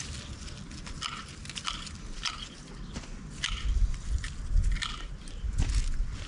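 Hand pruning shears snipping stems of wilted perennials and weeds: a handful of sharp snips at uneven intervals, over light rustling of the plants being handled.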